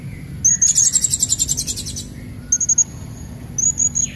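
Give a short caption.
Blue-crowned hanging parrot (serindit) calling.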